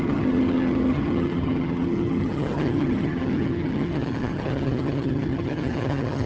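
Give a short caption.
Yamaha YZ450FX dirt bike's single-cylinder four-stroke engine, heard from on the bike, revving up and down with the throttle as it rides a rough dirt trail.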